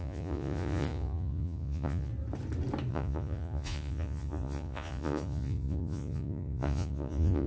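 Orchid potting mix of pine bark, charcoal and gravel being handled and packed into a wooden slat basket around the plant: scattered rustling and about half a dozen light clicks of hard bits knocking together, over a steady low hum.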